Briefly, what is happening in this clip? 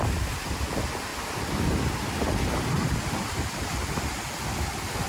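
Water rushing steadily over the top of a waterfall, with wind buffeting the microphone in irregular gusts.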